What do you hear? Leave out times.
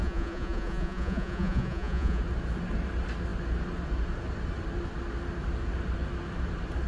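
Metro-North commuter train running along the track, heard from inside the passenger car: a steady low rumble with a faint, even hum and occasional light clicks.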